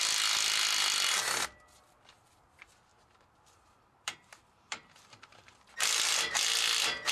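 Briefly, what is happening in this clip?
Hand ratchet clicking in short strokes on the rear differential cover bolts.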